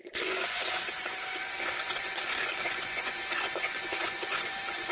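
Electric hand mixer running steadily, its beaters whisking milk into a cake batter of eggs, sugar and oil in a glass bowl, with scattered light ticks. It is switched on just after the start.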